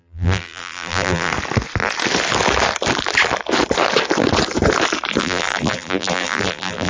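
Close, loud crinkling and crunching rustle of plastic and cloth rubbing right against the phone's microphone. It starts about half a second in and is full of irregular crackles.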